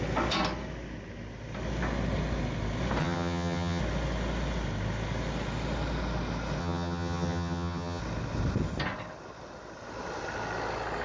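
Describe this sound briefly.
Terex TC35 mini excavator's diesel engine running steadily at a low, even hum, with a few short knocks from the machine.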